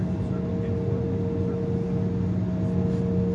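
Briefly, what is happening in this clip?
Cabin noise of an Embraer E-175 taxiing, heard from a seat beside the wing.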